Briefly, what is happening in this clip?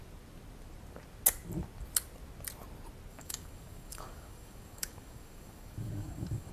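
Close-miked eating of spicy Korean ramen.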